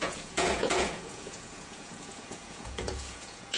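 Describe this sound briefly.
A few sharp metal clanks of a spatula knocking against a wok while stir-frying.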